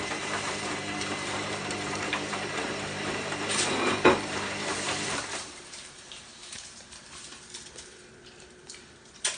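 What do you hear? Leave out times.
Hoover front-loading washing machine in the main wash of a cotton 40 °C cycle: a steady motor hum as the drum tumbles the laundry through the water.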